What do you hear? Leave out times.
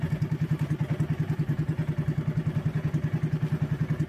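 Small outrigger fishing boat's engine running steadily at cruising speed.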